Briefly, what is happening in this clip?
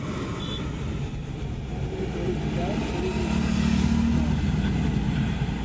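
Steady engine and tyre rumble heard from inside a car's cabin while driving on a rain-wet road.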